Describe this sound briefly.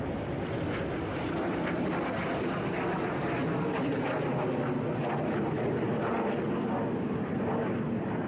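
Jet noise from Blue Impulse Kawasaki T-4 jet trainers flying aerobatics.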